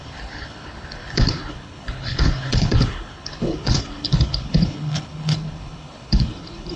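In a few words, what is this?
computer keyboard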